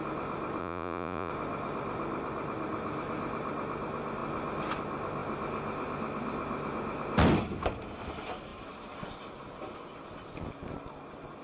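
Burning truck exploding: one sudden, very loud blast a little past halfway, a smaller bang right after, then scattered pops and crackle. Before it there is a steady engine drone.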